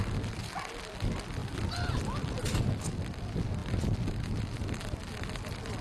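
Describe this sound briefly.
Dogs yelping and barking in short bursts, mixed with voices, over a steady low rumble.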